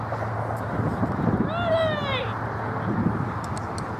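A voice calling out once across an open field, a long high-pitched call that drops off at the end, over faint distant chatter.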